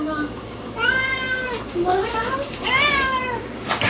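Domestic tabby cat meowing for food several times, with two longer drawn-out meows about a second and three seconds in and shorter calls between.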